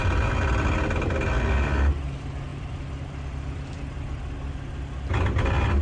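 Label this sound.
pickup truck engine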